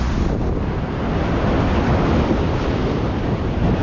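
Sea waves washing in, with wind buffeting the microphone in a steady, loud rush.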